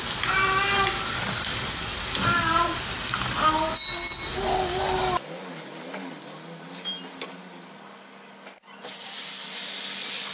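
Hot oil sizzling as snacks deep-fry in a pan, with a few short pitched sounds over it, the loudest about four seconds in. The sizzle turns quieter and thinner from about halfway.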